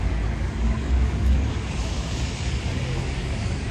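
Wind rumbling on the microphone over steady outdoor background noise, the rumble swelling about a second in, with a hiss joining about two seconds in.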